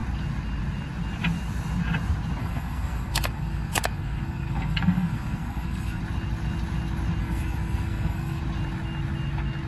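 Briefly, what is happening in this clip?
Heavy diesel machinery running steadily: the Hitachi ZX210 excavator and the Mercedes-Benz SK 2644 dump truck, with a reversing alarm beeping over the engine rumble.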